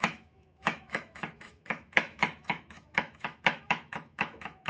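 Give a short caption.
Cleaver chopping garlic on a cutting board.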